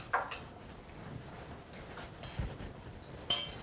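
A metal spoon clinking and scraping lightly against an enamelled pot while stirring melting ghee, a few scattered clinks over a faint background.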